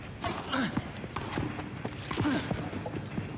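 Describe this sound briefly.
Tennis balls struck by rackets in a rally on a grass court.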